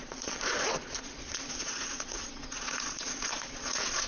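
Vintage leather motorcycle jacket being handled close to a microphone: irregular rustling and crinkling of the leather, with scattered small clicks.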